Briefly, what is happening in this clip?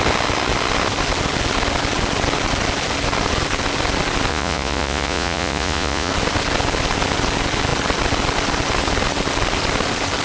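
Steady rushing noise with a faint low hum, and no clear separate events.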